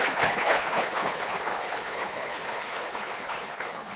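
Audience applauding, a dense patter of many hands that is loudest at the start and slowly fades away.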